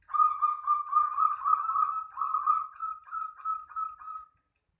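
Zebra dove (perkutut) cooing: a run of short staccato coo notes on one pitch, packed close together at first, then spacing out and fading before stopping about four and a half seconds in.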